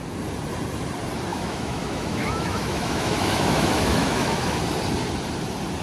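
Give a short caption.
Ocean surf breaking and washing up the sandy shore.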